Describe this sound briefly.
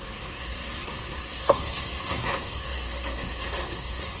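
Ground beef with diced onion and red bell pepper sizzling steadily in a stainless steel pot while a spatula stirs and scrapes it. Scattered knocks of the spatula against the pot.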